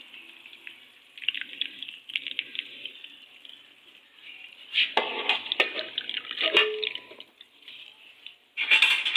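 Hot ghee being poured from a pan through a steel mesh strainer into a glass bowl: a steady trickling pour that grows louder about halfway, with several sharp clinks of the strainer and pan, and a loud rush of liquid near the end.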